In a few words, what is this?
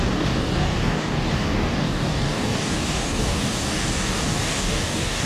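waterfall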